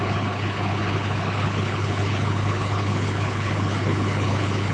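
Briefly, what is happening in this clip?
Rice milling machine with its whitening and polishing units running steadily: an even mechanical whir and hiss over a low, constant hum.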